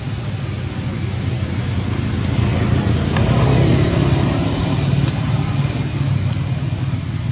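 A motor vehicle passing by, a low engine rumble that swells to its loudest about three and a half seconds in and then eases off.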